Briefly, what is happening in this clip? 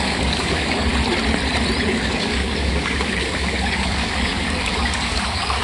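Shallow stream flowing over a pebble bed and rippling around a few stones, a steady rush of running water.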